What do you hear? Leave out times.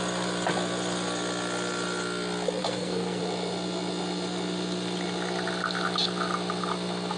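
Delonghi EC155 espresso machine's vibratory pump running with a steady hum while pulling a shot of espresso.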